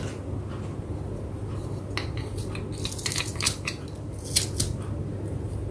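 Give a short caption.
Metal garlic press crushing garlic cloves.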